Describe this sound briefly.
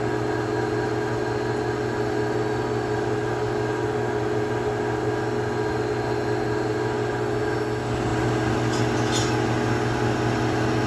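Steady mechanical hum of a running household appliance.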